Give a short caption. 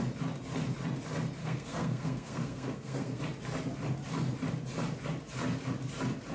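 Hand-milking a water buffalo: rhythmic squirts of milk hissing into a steel bucket as the teats are stripped, one stroke after another at an even pace.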